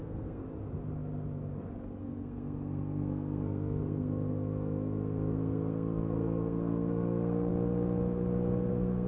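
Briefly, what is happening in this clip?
Aprilia Tuono 660's parallel-twin engine running under way.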